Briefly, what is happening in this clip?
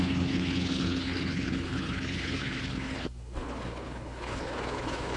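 Light single-engine Cessna's propeller engine at takeoff power, a loud steady buzzing drone that grows fainter and duller as the plane rolls away down the runway.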